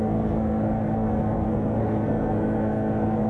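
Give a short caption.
Yugo race car's engine running hard under way, heard from inside the stripped cabin. Its pitch holds mostly steady.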